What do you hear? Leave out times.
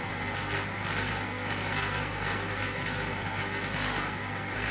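Indesit front-loading washing machine running a wash cycle, its drum turning the laundry: a steady low hum with irregular clicks and soft knocks throughout.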